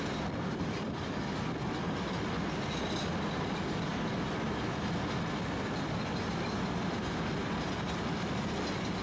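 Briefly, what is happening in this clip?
Empty rock hopper cars of a long freight train rolling past at close range: a steady, loud rumble and clatter of steel wheels on rail.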